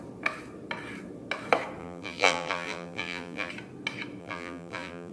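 Small plastic spoon tapping and scraping against a plastic plate while cumin seeds are pushed off it: a dozen or so light, irregular clicks.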